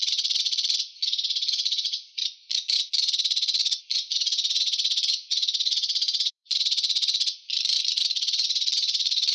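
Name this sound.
songbird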